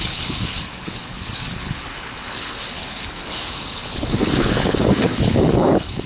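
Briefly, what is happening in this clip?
City street traffic noise heard from the sidewalk.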